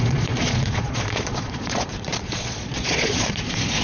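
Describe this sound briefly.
Plastic shrink wrap being torn and peeled off a Blu-ray case, crinkling throughout, with sharp clicks and taps from the plastic case.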